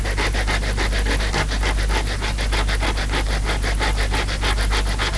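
Kitchen knife sawing back and forth through an Umaibo puffed corn stick to cut it into rounds: an even run of short strokes, several a second, over a steady electrical hum.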